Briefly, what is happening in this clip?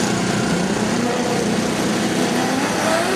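Drift cars' engines revving hard, the pitch sweeping up and down again and again as the cars slide through the course, with tyres squealing under wheelspin.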